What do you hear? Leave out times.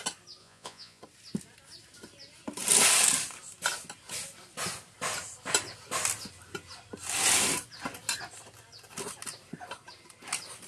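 Tyre fitting by hand: a motorcycle tyre being worked onto its cast alloy rim with a steel tyre lever, in irregular bursts of scraping rubber and metal, with small clicks and knocks between them.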